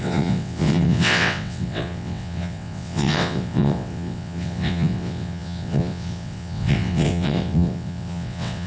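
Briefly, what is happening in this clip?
Small walnut blocks being set down and shifted by hand on a wooden workbench.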